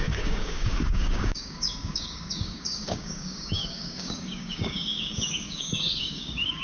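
Rumbling handling and wind noise on a handheld action camera's microphone for about two seconds, then an abrupt drop to quiet woodland with several birds singing in short, overlapping chirps and a few faint knocks.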